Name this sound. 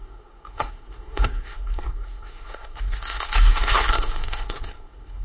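card pack wrapper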